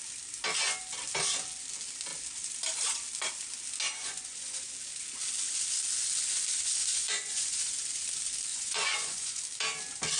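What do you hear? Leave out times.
Rice with peas and carrots frying on a hot steel flat-top griddle, a steady sizzle under many sharp clacks and scrapes as a metal spatula and a food scraper chop and turn it against the steel.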